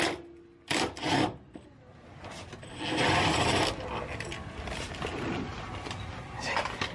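Cordless Makita driver with a socket on an extension running in short bursts as it spins out a 13 mm exhaust hanger bolt. The longest and loudest run comes about three seconds in.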